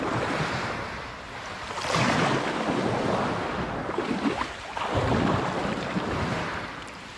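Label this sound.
sea waves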